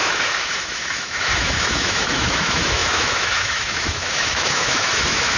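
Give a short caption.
Wind rushing over a phone's microphone.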